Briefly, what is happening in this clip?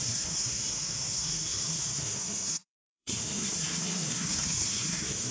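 Steady outdoor background noise: a high hiss over a low hum, with no distinct calls.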